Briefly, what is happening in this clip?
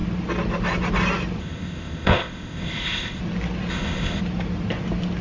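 Kitchen knife and hands working raw chicken breast on a wooden cutting board: scattered sharp knocks and clinks of the knife against the board.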